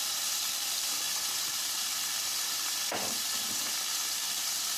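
Ground beef sizzling steadily in a frying pan, with a single sharp knock about three seconds in.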